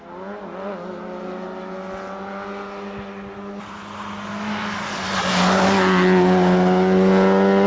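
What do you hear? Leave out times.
Rally car engine at full throttle on a tarmac stage, the revs climbing and dropping sharply through gear changes.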